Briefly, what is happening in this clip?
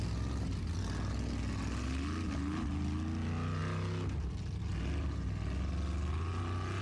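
Formula Offroad unlimited-class buggy's engine revving hard under load as it claws up a steep dirt slope.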